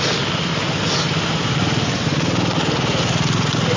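A motor engine running steadily with a fast, even low pulse, growing louder about halfway through.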